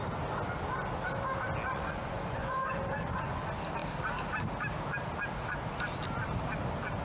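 Geese honking: a long run of short, repeated calls, several a second, over a steady low background rumble. The sound cuts out abruptly just before the end.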